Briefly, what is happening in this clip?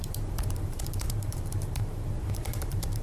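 Typing on a computer keyboard: a few short bursts of key clicks, over a low steady hum.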